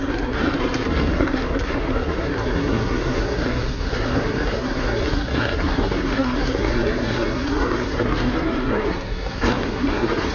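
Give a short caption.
Mountain bike descending a dirt trail at speed: a steady rush of knobby tyres rolling over the dirt, the bike rattling, and wind rumbling on the camera microphone.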